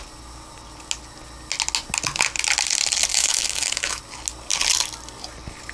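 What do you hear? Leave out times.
Biting into and chewing double-layered hard taco shells.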